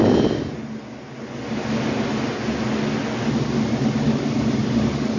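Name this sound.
breath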